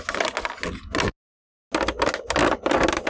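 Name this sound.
plastic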